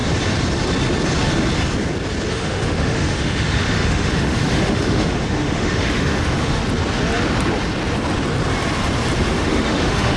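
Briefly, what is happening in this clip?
Airbus A380's four Rolls-Royce Trent 900 jet engines at takeoff power, a loud steady rumble as the airliner rolls down the runway.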